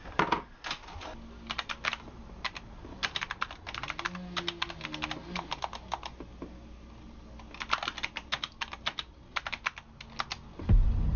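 Typing on a computer keyboard, keys clicking in quick bursts with short pauses between words. Near the end a loud, deep boom comes in and keeps sounding.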